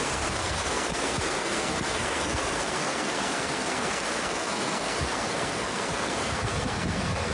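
The East Lyn River rushing steadily over a shallow, rocky bed.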